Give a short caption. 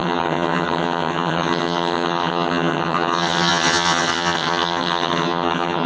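São Paulo Metrô K-series train at an underground station platform, with a steady rumble throughout.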